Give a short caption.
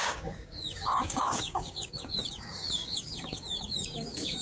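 Chickens clucking on and off, mixed with short knocks and scrapes.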